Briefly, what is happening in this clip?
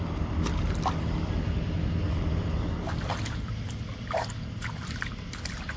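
Water sloshing and trickling.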